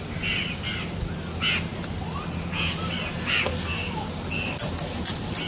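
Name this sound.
crow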